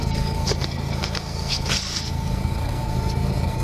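A coloring book's smooth paper page being turned by hand: a few short paper swishes and rustles about a second and two seconds in, over a steady low hum.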